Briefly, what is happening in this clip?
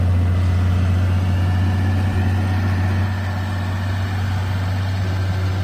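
Heavy construction machine's diesel engine running steadily.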